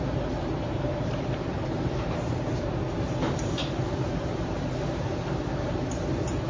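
Steady low machine hum, such as a ventilation or refrigeration unit, with a few faint light clicks.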